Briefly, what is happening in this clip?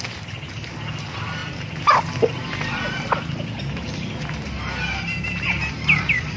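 Backyard chickens clucking softly in short bouts while feeding, with scattered sharp taps of beaks pecking at feed on a plastic tarp.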